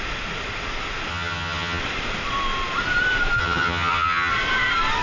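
White-water river rapids rushing and splashing around an inflatable raft as it runs through them. Rafters' high-pitched voices cry out from about halfway through, and there is a short dull thump about three and a half seconds in.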